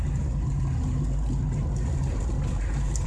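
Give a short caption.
Steady low rumble of a car's engine and tyres heard from inside the cabin while driving on a wet road.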